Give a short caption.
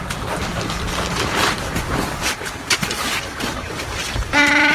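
Gentoo penguin giving its ecstatic display call.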